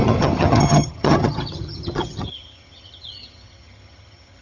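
Restaurant background din with several sharp clinks of cutlery on plates, fading out about halfway through into near silence.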